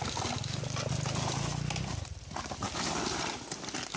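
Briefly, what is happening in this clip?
Clattering of boots and tyres on loose, wet rock as a Beta enduro dirt bike is worked by hand up a rocky slope.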